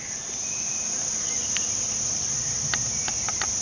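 Steady high-pitched insect chorus in summer woodland, a constant buzzing drone, with a few faint short chirps midway.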